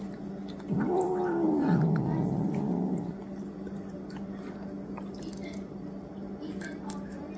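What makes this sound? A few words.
cat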